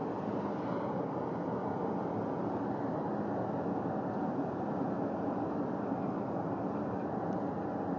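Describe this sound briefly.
Steady road noise of a car cruising at highway speed, heard from inside the cabin: tyres rolling on asphalt with engine and wind hum.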